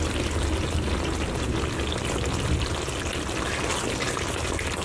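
Thick ginger curry simmering in a pan, with a faint steady bubbling hiss and scattered small pops.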